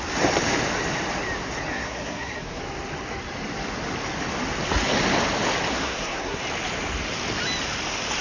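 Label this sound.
waves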